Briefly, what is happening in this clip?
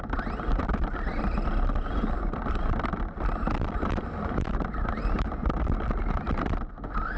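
Team Magic E6 III BES electric RC monster truck driving: dense drivetrain and tyre noise mixed with wind on the microphone, with short rising motor whines now and then.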